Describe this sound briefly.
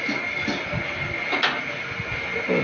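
Workshop machinery running with a steady high whine, with a few sharp metal knocks as a steel mould is handled.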